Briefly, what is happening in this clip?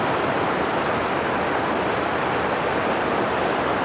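Steady rushing of river water as a loaded tanker barge passes, with its bow wash churning; no distinct engine note stands out.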